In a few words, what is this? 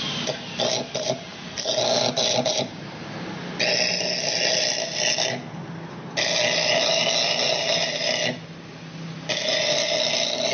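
power tool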